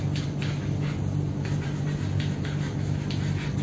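Chalk scratching on a blackboard in short, irregular strokes as words are written, faint, over a steady low hum.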